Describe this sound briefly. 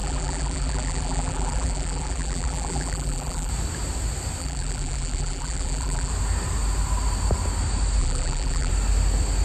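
Evening chorus of crickets and other insects, a steady high-pitched trill, over a low rumble.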